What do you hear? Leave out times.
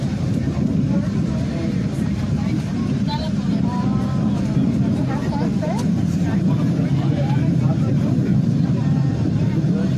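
Steady low rumble of a passenger train running, heard from inside the carriage as it pulls into a station, with people's voices faintly in the background.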